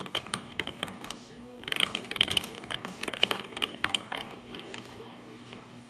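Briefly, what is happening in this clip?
Golden retriever puppy lapping water from a drinking glass: quick runs of wet clicks as its tongue strikes the water and the glass.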